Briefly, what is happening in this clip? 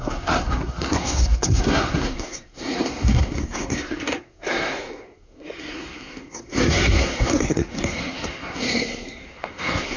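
A person breathing hard and panting, with rustling of clothes and gear, in irregular bursts broken by short pauses.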